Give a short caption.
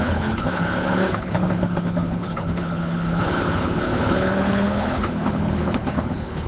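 Chrysler Oreca Viper GT3's V10 engine heard onboard at full throttle, its pitch climbing through the gears with a drop at each upshift.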